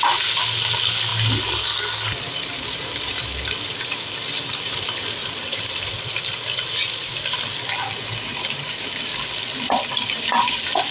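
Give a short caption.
Raw chicken pieces frying in oil in a pot, a low steady sizzle. A wooden spatula stirs them.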